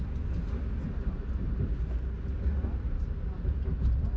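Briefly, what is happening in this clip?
Lastochka ES2G electric train heard from inside the carriage: a steady low rumble of the wheels on the rails, with a few clicks over rail joints.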